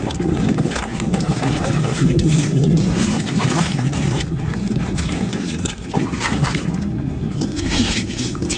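Hands sloshing and splashing irregularly through shallow muddy water while groping in the mud for fish. About seven and a half seconds in, the splashing turns brighter as hands go into a bucket of water holding the catch.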